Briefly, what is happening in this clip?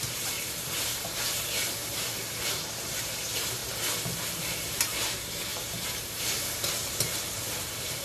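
Chopped vegetables sizzling as they sauté in a stainless steel pan, stirred with a metal spatula that scrapes and clicks against the pan.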